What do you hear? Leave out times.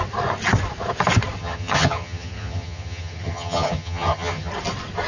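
Knife cutting up vegetables by hand, a series of irregular knocks and short scraping cuts.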